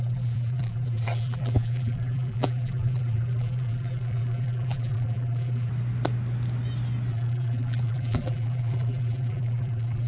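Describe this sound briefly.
Hard plastic Mini Brands toy capsule ball being handled and picked at with the fingers to break its seal, giving a few sharp, scattered clicks and taps, over a steady low hum.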